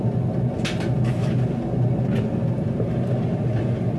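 Steady low hum in the kitchen, with a few faint light clicks and knocks as the batter bowl is handled.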